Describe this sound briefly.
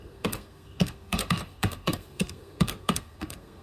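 Calculator keys being pressed one after another to enter a calculation.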